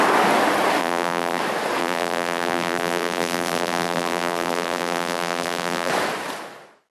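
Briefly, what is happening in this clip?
Ocean surf washing onto a beach: a steady rushing that swells and eases.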